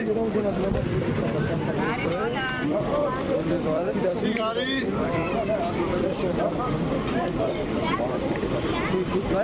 Sofia, Bitaka Flea Market - Bitaka III
Sofia, Bulgaria, October 2012